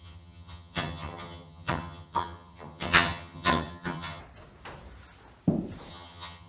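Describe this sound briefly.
A string of irregular knocks and clunks from handling a black stove pipe and from steps on an orange stepladder as the worker climbs down.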